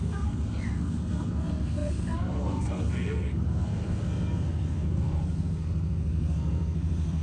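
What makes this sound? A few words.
car engine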